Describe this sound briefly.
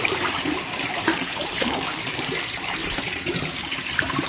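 Water splashing and trickling steadily as a crowd of catfish churn at the pond surface, with many small splashes.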